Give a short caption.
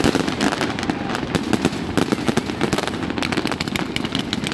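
Fireworks display going off: a dense, continuous crackle of many small bursts and bangs from crackling glitter shells.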